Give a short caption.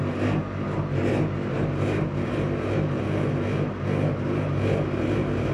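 Whirlpool FSCR90425 front-loading washing machine spinning its drum with a steady motor hum, the level swelling and dipping unevenly; the load in the drum is unbalanced.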